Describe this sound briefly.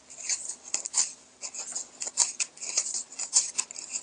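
Wooden knitting needles clicking and scraping together, with yarn rustling, as stitches are knitted off one needle onto the other.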